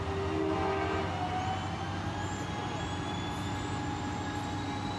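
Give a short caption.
Amtrak diesel locomotive horn sounding repeatedly over a train's steady low engine rumble: a few blasts early on.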